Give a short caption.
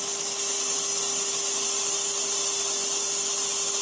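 Belt grinder running while beech wooden knife handle scales are ground down against its abrasive belt: a steady high hiss.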